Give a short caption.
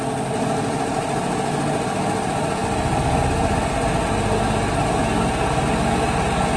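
Spin-dry tub of an LG WP-1650ROT twin-tub washing machine spinning up with a load of wet clothes.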